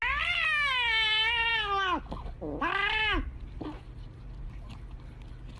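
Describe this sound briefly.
A spotted kitten meows into a bowl of water.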